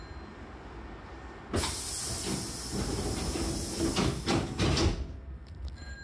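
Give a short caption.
Hankyu train's double sliding passenger doors closing.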